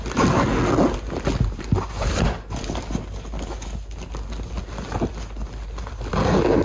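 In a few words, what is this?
garment bag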